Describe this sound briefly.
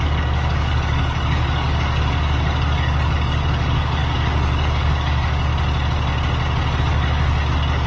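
Freightliner Columbia semi truck's diesel engine idling steadily while the emptied air system builds pressure back up before the air-ride suspension rises.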